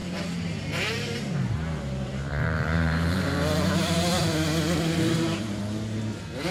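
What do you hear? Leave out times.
Several motocross bikes racing, their engines revving up and down, with the pitches rising and falling and crossing one another as the bikes accelerate and back off over the jumps.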